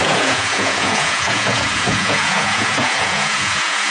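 Meat rolls frying in oil in a pan, a steady sizzle, with a louder burst of sizzling shortly after the start as fresh oil is poured into the hot pan.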